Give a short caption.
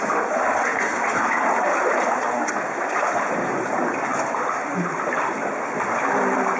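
Kayak paddles splashing and dripping in calm lagoon water, with voices of other kayakers now and then.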